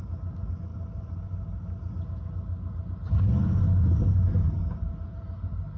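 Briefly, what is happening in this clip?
Lifted off-road truck's engine running low and steady as the truck crawls over a rock ledge.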